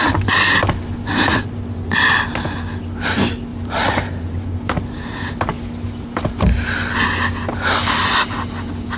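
A person breathing hard in short, uneven gasps, with a few soft clicks and one thump about six seconds in, over a faint steady low hum.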